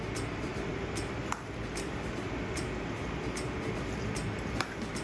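A handful of light clicks of utensils against a stainless steel bowl as a glass-noodle salad is tossed, over a steady rushing noise.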